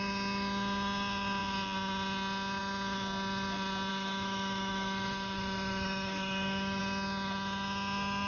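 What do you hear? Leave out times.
JR Ergo radio-controlled helicopter with a gas two-stroke engine and B.H. Hanson exhaust, hovering: the engine and rotors run at a steady pitch, wavering only slightly.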